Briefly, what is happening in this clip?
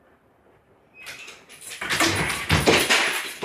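A large dog leaping up onto a kitchen counter.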